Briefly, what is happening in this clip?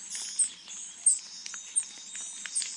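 Niltava nestlings begging with a dense, continuous stream of high, thin, rapid chirps as the parents bring food. A few dull thumps are scattered through it.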